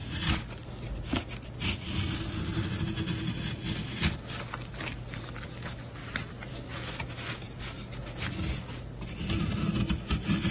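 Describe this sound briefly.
Snap-off utility knife blade scraping and shaving a pressed block of baking soda, chalk and calcium carbonate, crumbly flakes breaking off in repeated short, faint, gritty strokes.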